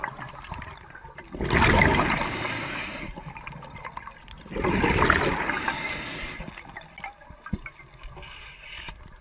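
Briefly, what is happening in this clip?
Scuba diver breathing underwater through a regulator.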